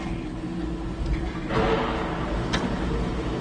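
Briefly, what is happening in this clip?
5-ton electric forklift truck driving, with a steady motor hum over a low rumble and a few sharp knocks and rattles.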